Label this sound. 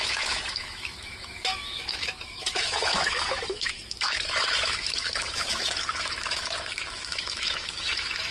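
pouring water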